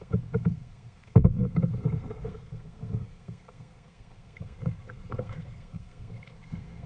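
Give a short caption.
Water splashing and lapping against a kayak's hull as it is paddled, in irregular surges.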